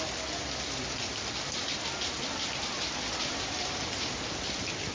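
Steady rain falling on a wet yard and roofs, an even hiss with many sharp ticks of drops splashing close by.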